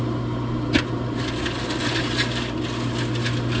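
Herbsnow herb dryer's fan running with a steady low hum, with one light click about a second in.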